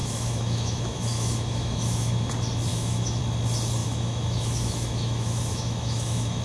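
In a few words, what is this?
broom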